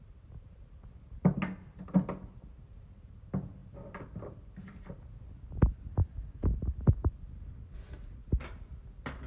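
Scattered light knocks and clicks of small bottles and containers being handled on a wooden dressing table, with a cluster of sharper taps around the middle, over a steady low hum.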